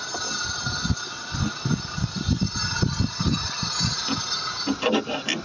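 A hand-held hacksaw blade sawing through the wall of a plastic water tank, in quick back-and-forth strokes, about three to four a second.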